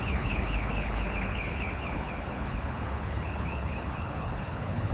Soundscapes > Urban
sounds of memory
Ambient sounds of singing birds, footsteps on pavement, buzzing insects, barking dogs, vehicles passing by, and distant voices, with an added echo and reverb to give a sense of the past, memory, and recall. Originally recorded with an iPhone and enhanced and edited with BandLab.
birds, soundscapes, field-recording, soundeffects, vehicles, noise, soundscape, atmosphere, ambience, ambient, soundeffect, sound, sounds